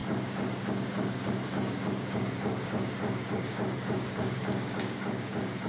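Razor wire production machinery running: a steady hum with fast, even clattering.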